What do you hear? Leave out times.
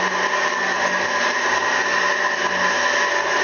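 Värnamo 24-inch metal shaper running, its motor and drive giving a steady whine while the ram strokes back and forth and the tool cuts the metal face.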